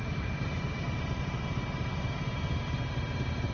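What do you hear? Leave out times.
Steady engine drone heard inside an aircraft cabin, with several steady whining tones over a deep rumble.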